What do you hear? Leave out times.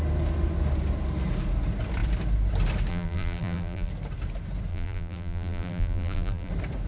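A vehicle's engine running steadily, heard from inside the cab on a rough gravel track, with scattered knocks and rattles from the stones and the cab.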